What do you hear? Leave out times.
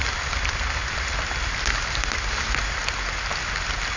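Light drizzle falling: a faint, steady patter of rain with scattered sharp taps of single drops.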